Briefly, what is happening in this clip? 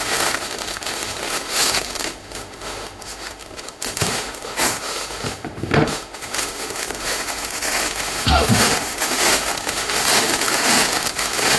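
Plastic packaging crinkling and rustling as hands work open a black plastic mailer bag and handle a clear plastic bag inside, with a few sharp snaps.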